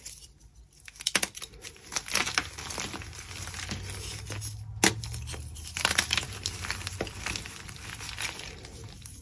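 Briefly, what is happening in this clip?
Blocks of gym chalk, plain white and pink-dyed, crushed and crumbled between bare hands: irregular crunching with sharp snaps and crackles as the pieces break.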